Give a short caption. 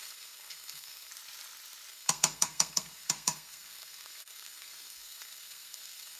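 Ground chicken, onion and carrots sizzling in a nonstick frying pan while being stirred with a slotted spatula.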